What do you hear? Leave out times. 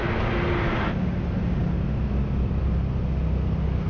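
Yamaha Grand Filano Hybrid scooter's 125 cc single-cylinder engine running steadily on the move, with wind and road rush on the camera and passing traffic.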